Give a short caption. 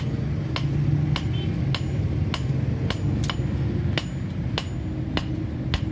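Hand hammer striking a hot steel knife blank, forged from a ball bearing, on an anvil block.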